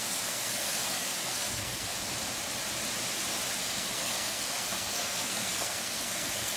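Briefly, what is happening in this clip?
Heavy rain mixed with hail falling in a downpour, a steady even hiss.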